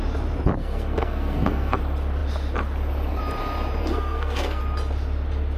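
Heavy diesel truck engine running at a steady idle, a low drone, with scattered knocks and clicks, the sharpest about half a second in. A single steady high beep lasts over a second, about three and a half seconds in.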